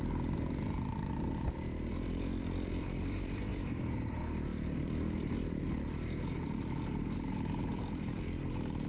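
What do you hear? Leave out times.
Honda CRF250L's single-cylinder four-stroke engine running while riding, its pitch rising and falling with the throttle.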